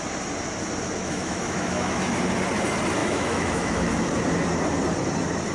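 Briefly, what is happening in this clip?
A heavy vehicle passing close by.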